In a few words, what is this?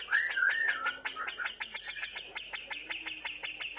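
bulbul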